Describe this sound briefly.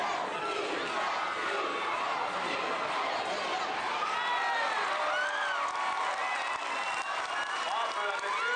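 Football stadium crowd cheering and shouting during and after a play.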